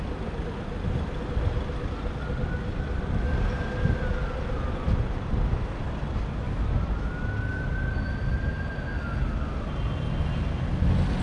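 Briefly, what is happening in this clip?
Busy city-street traffic.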